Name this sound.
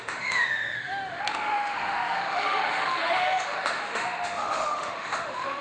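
shouting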